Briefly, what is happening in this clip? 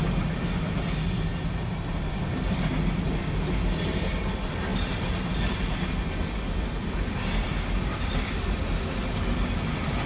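Freight train's tank cars and covered hopper cars rolling past: a steady rumble of steel wheels on the rails with a clickety-clack over the rail joints.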